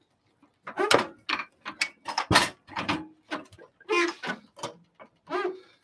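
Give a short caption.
Handling at an espresso machine.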